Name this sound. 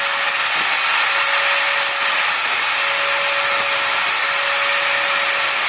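angle grinder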